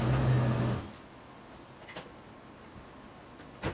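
A loud, steady, low mechanical hum, like a motor or engine running, that cuts off abruptly about a second in. After it, faint clicks and one sharp knock near the end as hands work along a car door's top edge.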